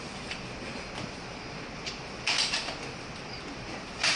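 Sharp metal clicks and clinks from a chrome-plated steel spring cot stand as its parts are handled and fitted together: a small cluster about two and a half seconds in, and the loudest click just after four seconds.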